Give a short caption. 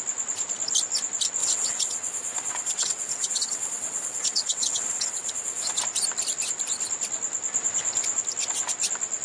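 A steady, very high-pitched insect trill like a cricket's.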